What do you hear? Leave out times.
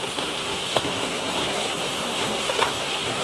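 Heavy rain pouring down steadily, with scattered sharp ticks of individual drops striking close by.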